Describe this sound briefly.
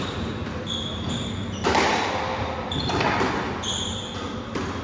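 Squash rally.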